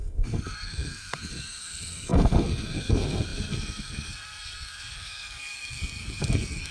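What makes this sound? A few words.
electric jack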